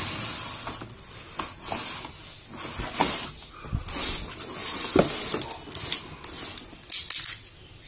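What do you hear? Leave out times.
Utility knife slicing packing tape on a cardboard shipping box.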